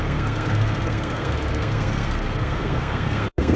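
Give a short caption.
Fishing boat's engine running steadily, a low even drone with a faint whine.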